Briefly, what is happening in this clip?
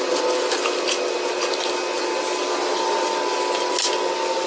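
Scattered sharp clicks and snaps of plastic connectors and clips as truck light wiring is worked loose from underneath, over a steady background hum.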